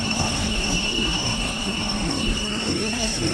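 Jet airliner running on the apron: a steady high-pitched whine of several pure tones over a low rumble.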